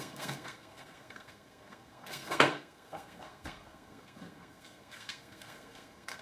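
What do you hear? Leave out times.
Scattered handling noises from a cordless chainsaw on a wooden table: short plastic clicks, knocks and rattles as its bar and cover are worked on.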